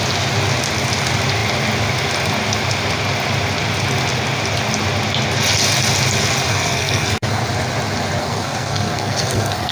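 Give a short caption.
Grated bottle gourd and gram-flour batter fritters deep-frying in hot oil in an iron kadhai: a steady sizzle that flares up several times as fresh handfuls of batter are dropped into the oil.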